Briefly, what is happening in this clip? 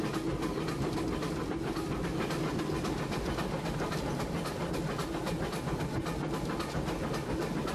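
A Disneyland Railroad narrow-gauge steam locomotive running steadily under way, heard from inside its cab: a dense, fast rattle of the engine and wheels on the track over a steady low rumble.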